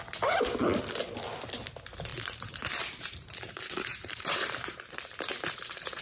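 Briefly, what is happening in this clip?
Thin plastic wrapper crinkling as it is handled and torn open to take out modelling clay.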